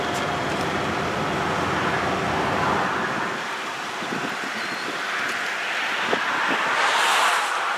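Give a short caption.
Road traffic.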